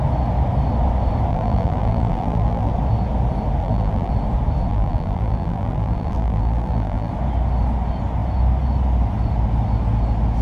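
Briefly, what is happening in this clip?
Steady road traffic noise from passing vehicles.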